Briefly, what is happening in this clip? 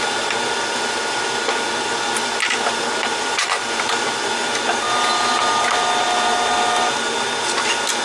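Workshop tool sounds.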